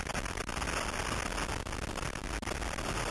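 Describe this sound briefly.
Loud, steady wind noise buffeting a helmet camera's microphone in skydiving freefall, cutting in suddenly as the jumper leaves the aircraft.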